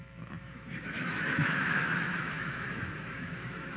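A large audience in a hall laughing. The laughter swells about a second in and slowly dies away.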